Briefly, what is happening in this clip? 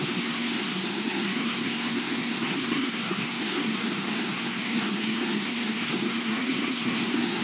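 Brooks Falls, a low, wide river waterfall, rushing steadily: an even, unbroken noise of pouring water.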